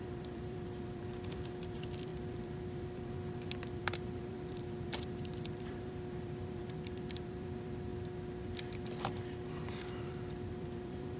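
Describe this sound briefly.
Small steel pistol parts clicking and ticking against each other as the trigger bar is worked loose from the sear housing by hand. There are scattered light clicks.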